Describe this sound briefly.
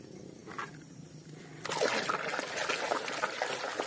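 Water splashing and sloshing as a plastic toy car is scrubbed by hand in a tub of muddy, soapy water.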